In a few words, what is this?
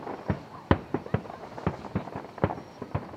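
fireworks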